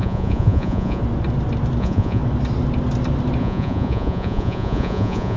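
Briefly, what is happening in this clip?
Heavy goods lorry's diesel engine running as it drives carrying a heavy load, heard as a steady drone from inside the cab.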